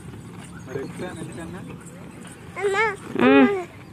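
A young child's high-pitched voice: two short wordless calls about three seconds in, the second louder than the first.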